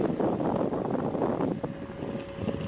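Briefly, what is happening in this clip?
Small engine on a homemade motorized shopping cart running steadily as the cart drives down the road.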